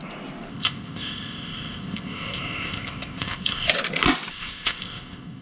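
Kapton tape being pulled from its roll and handled, a faint crinkly tearing, with a few light clicks and one sharp knock about four seconds in.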